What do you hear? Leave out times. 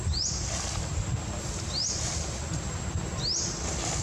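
Outdoor ambience.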